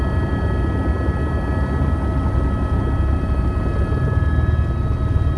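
Helicopter's turbine engine and rotor running steadily, heard from inside the cabin: a low rotor drone with several steady high whining tones over it.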